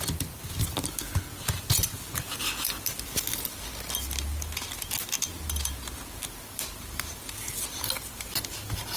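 Small, irregular metallic clicks and scrapes as steel piano wire, held with locking pliers, is wriggled down the pinhole of a VW-group ignition lock barrel to push in the barrel's retaining pin. A couple of soft low bumps come in the middle.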